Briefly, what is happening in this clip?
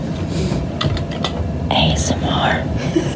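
A quiet pause in a small room: a few small clicks and taps.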